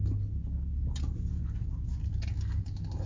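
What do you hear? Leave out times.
A person biting into and chewing a grilled chicken pita wrap, with a few short sharp crinkles from its paper wrapper, over a low steady hum.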